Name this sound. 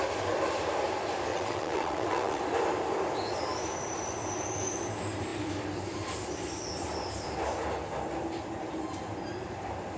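subway train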